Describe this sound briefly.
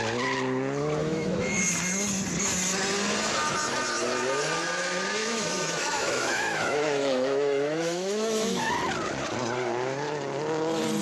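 Turbocharged rally cars, among them a Hyundai i20 Coupe WRC, driven hard through tarmac corners. The engine pitch rises and falls again and again as the cars accelerate and shift gear, and the tyres skid.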